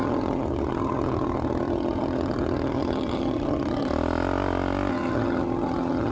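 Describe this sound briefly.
Suzuki LTZ400 quad's single-cylinder four-stroke engine pulling up a steep hill climb.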